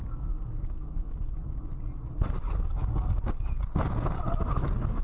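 Car collision heard from inside the vehicle: steady road rumble, then a sudden loud crash about two and a half seconds in, a few knocks, and a second hit at four seconds as the car ploughs into a roadside hedge, with branches scraping against the body.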